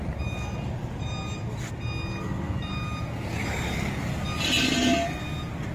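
A vehicle's reversing alarm beeping about twice a second over the steady low rumble of an engine, with a brief louder rush of noise about five seconds in.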